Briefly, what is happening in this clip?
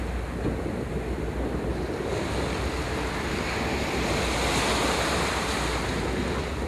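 Wind rumbling on the microphone over waves washing on the shore.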